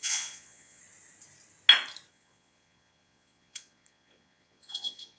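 Urad dal poured from a small bowl into a dry metal pan, the grains rushing in briefly. About one and a half seconds in comes a single sharp ringing clink, the loudest sound. A faint tick and a few light rattling clicks follow near the end.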